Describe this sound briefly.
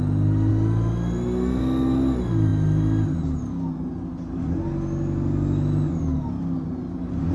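Alexander Dennis Enviro200 single-deck bus's diesel engine accelerating through its gears, its turbocharger screaming: a high whine rises steeply with each pull and drops sharply when the power comes off, several times over.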